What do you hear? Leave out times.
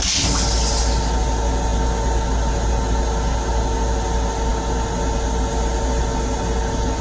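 Steady hum of an M7 railcar restroom, broken by about eight short bursts of hissing that come irregularly.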